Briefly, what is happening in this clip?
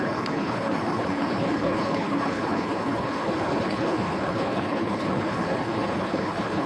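Steady machine-like rushing noise with a faint hum, unchanging throughout, with a few faint ticks.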